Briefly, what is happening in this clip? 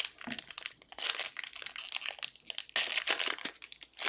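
Foil trading-card pack wrappers crinkling and tearing as they are pulled open and handled, in several separate bursts with short pauses between.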